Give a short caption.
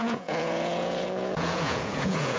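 Toyota Yaris WRC rally car's turbocharged 1.6-litre four-cylinder engine revving hard and changing gear as the car is driven flat out on gravel, its pitch repeatedly rising and dropping, with the tyres throwing gravel.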